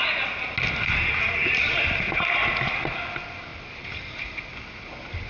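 Players shouting to each other in a large echoing sports hall, with a few sharp strikes of the football, the loudest about a second in and two more a couple of seconds later; it goes quieter for the last couple of seconds.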